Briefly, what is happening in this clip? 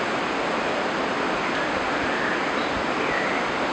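Steady rushing of running water, with a few faint short high notes over it.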